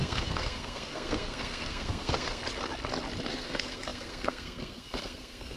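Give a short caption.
Mountain bike riding fast downhill on a dirt singletrack trail: wind rushing over the microphone, with the bike's tyres and frame clattering in many short rattles over the rough ground.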